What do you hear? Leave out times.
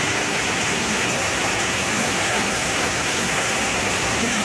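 Sawmill band saw running, its blade cutting lengthwise through a bayur log: a steady, loud, even mix of machine drone and sawing noise that does not let up.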